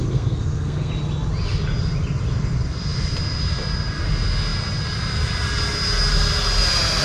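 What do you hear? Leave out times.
E-flite F-16 70 mm electric ducted-fan RC jet flying past overhead.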